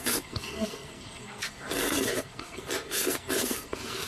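Instant noodles slurped off chopsticks: a string of about six short slurps.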